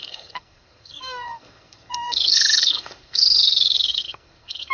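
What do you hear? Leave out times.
Trapped golden eagle calling while being handled.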